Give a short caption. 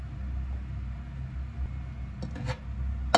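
Kitchen cooking sounds over a steady low hum: liquid seasonings such as soy sauce poured into a pot of water, with sharp knocks of bottles and utensils.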